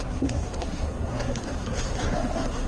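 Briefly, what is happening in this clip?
Steady wind buffeting the microphone over water washing against an inflatable boat's hull, with scattered short knocks and splashes.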